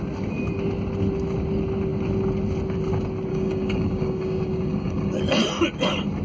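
Steady roar inside an airliner cabin during the landing rollout, the jet's engines and wheels running on the runway with a steady hum, then a few sharp knocks and rattles near the end.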